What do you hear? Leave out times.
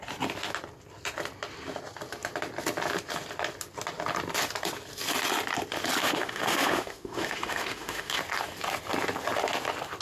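Postal mailer bag being torn open and crumpled by hand.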